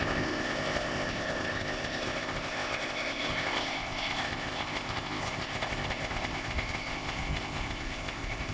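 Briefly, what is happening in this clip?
Electric countertop blender running at full speed, a steady motor whine over the rattle of dragon fruit juice and ice being blended.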